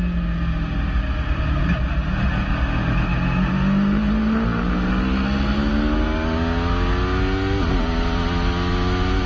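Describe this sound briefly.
Aprilia RSV4 V4 motorcycle engine in a Wolf Racing Thunder GB08 prototype race car, heard onboard as it is driven hard.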